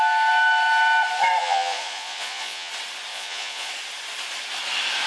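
Steam whistle of LNER Peppercorn A1 Pacific No. 60163 Tornado sounding one long chord of several notes, ending about one and a half seconds in. The noise of the approaching locomotive then grows louder near the end.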